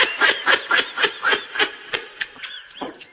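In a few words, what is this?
laughter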